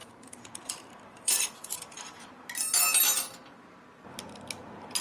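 Sharp metal-on-metal clicks and clinks of hand tools prying the retaining ring off the splines of a 47RH transmission clutch hub. There is a loud clink about one and a half seconds in, and a short ringing clatter of steel about three seconds in.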